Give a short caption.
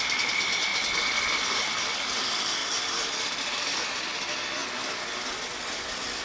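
Two-stroke go-kart engine catching after a push start and revving hard.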